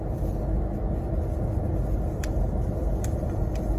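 Steady low rumble inside a parked car, with a couple of faint clicks from the drink-mix packet and plastic water bottle being handled.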